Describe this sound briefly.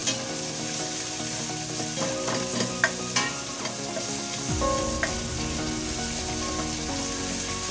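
Sliced red onion and garlic sizzling in hot oil in a stainless steel stockpot, the sauté for kinamatisan pork.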